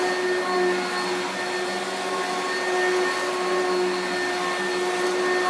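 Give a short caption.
Vacuum cleaner running steadily while pushed over carpet.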